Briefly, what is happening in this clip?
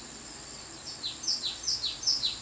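Birdsong played through a TV's speakers.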